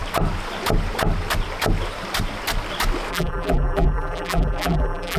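Knife chopping steadily on a wooden board, about three strokes a second: feed being minced for the chickens.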